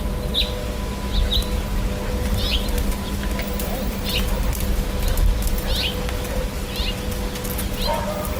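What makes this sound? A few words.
bird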